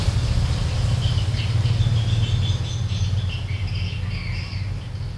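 Small birds chirping, short scattered chirps at varying pitch that start about one and a half seconds in, over a steady low rumble.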